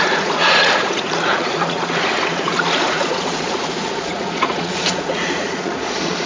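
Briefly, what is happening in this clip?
Water lapping and splashing against the hull of a small boat on a calm lake.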